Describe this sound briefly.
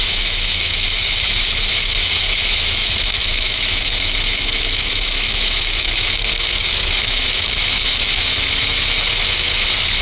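Wind and road noise on a camera mounted outside a car at track speed, a steady rushing rumble that covers most of the sound. Under it the car's engine is faintly heard, its pitch climbing and dropping back several times as it accelerates through the gears.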